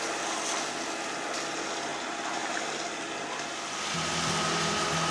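A sailing yacht's auxiliary engine runs steadily under way, a constant drone with the rush of water along the hull. About three and a half seconds in, a louder, deeper hum with a steady high tone comes in.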